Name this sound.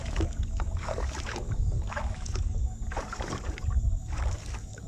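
kayak paddle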